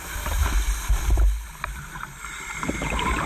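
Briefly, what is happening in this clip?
Muffled underwater sound of scuba diving: breathing through a regulator in two long hissing spells.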